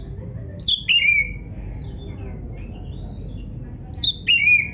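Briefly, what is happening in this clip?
Caged black-breasted Oriental magpie-robin (kacer) singing.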